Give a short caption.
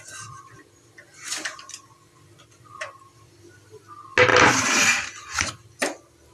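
Grated carrots tipped into boiling milk in a steel kadhai.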